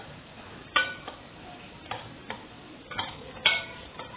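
Wire whisk knocking against the sides of a stainless steel bowl while beating a raw egg mixture: irregular clicks, roughly one or two a second, each with a short metallic ring.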